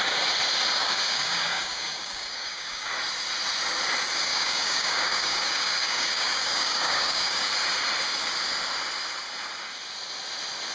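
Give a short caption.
Gas torch flame hissing steadily as it heats a steel bar, its level slowly rising and falling several times.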